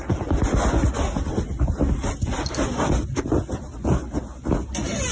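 Irregular soft taps, thumps and rustles as a cat and a hand move against a padded fabric chair, loudest about half a second to a second in and again about three seconds in.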